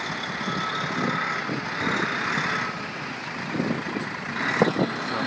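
Road traffic on a main road: engines and tyres making a steady rumble as vehicles pass, a heavy flatbed lorry among them. A brief knock about four and a half seconds in.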